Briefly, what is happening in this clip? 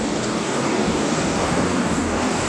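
Busy city street traffic: cars and a double-decker bus running past, a steady wash of engine and road noise.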